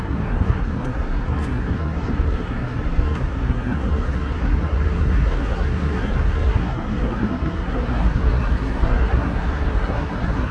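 Steady city road traffic noise, an even wash with a deep low rumble and no single vehicle standing out, and a few faint clicks.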